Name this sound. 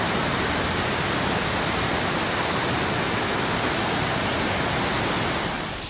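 dam spillway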